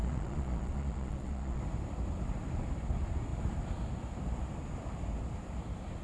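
Scania truck cab at road speed: a steady low rumble of engine and tyre noise, with wind rushing in through the open side window.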